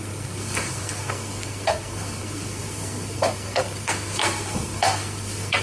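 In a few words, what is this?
chess pieces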